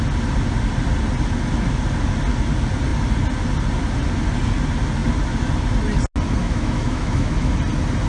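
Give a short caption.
Steady low rumble of car cabin noise, an engine and fan running inside a stopped car.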